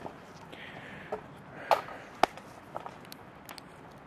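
Handling noise as a hand-held camera is picked up and turned: a brief rustle about a second in, then a few scattered sharp clicks and knocks, the sharpest about halfway through.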